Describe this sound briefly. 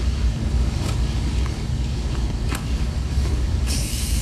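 A sharp click.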